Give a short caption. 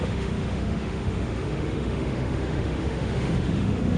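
Motorcycle engine running while riding through town traffic, with wind rushing on the microphone.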